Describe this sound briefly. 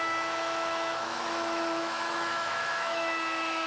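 Porter-Cable plunge router with a pattern bit running at speed, cutting a notch in wood as it follows a plywood template; a steady whine.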